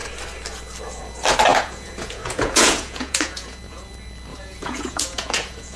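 Scattered short rustles and clicks of trading cards and their packaging being handled, in a few small groups with a near-silent gap in the middle.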